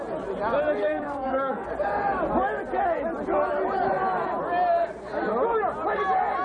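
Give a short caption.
Crowd of spectators chattering, many voices talking over one another at once with no single clear speaker.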